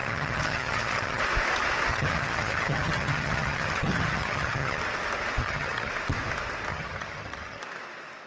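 Applause from a crowd, with scattered dull booms of firework shells bursting overhead; the whole sound fades out over the last few seconds.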